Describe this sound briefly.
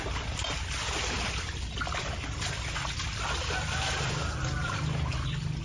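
Water trickling and splashing over a steady low hum.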